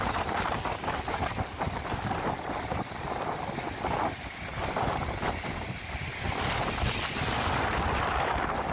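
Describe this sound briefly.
Gale-force wind buffeting the phone's microphone in uneven gusts, with cars hissing past on the rain-soaked road.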